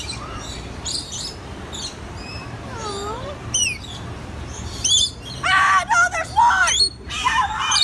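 Rainbow lorikeet chirping and screeching in short high calls, with one sharp falling screech about three and a half seconds in. A person's voice comes in over the last couple of seconds.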